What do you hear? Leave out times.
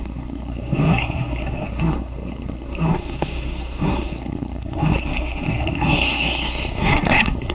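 Underwater sound of a scuba dive: a diver breathing through a regulator, with gurgling exhaled bubbles.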